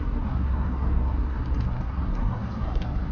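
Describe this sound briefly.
Steady road and engine rumble heard from inside a car's cabin while it drives on a highway, deep and even.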